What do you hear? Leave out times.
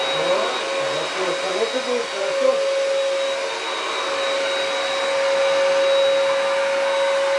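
The turbine blower of a Patriot SG 550 electric paint sprayer is switched on.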